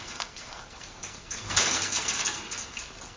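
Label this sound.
kitten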